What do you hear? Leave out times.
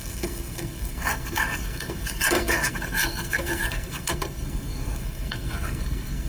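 A metal spoon and knife scraping and clinking against the cups of a metal bandros pancake mould as the cooked rice-coconut cakes are prised out.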